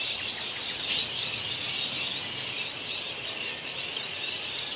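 A roomful of caged small finches chirping and twittering together, a continuous dense chatter of many birds at once.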